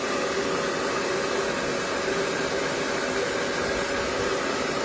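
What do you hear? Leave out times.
Small electric household rice mill running steadily: an even machine hum over a constant rushing noise as grain passes through it and milled rice pours out.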